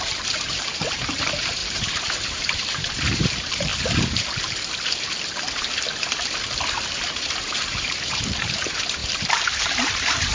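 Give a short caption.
Water splashing and trickling steadily from a bamboo water wheel into a small pond.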